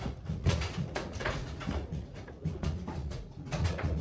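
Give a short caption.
Table football (baby-foot) game in play: the ball striking the players and walls and the rods clacking in quick, irregular knocks, over a low background rumble of the hall.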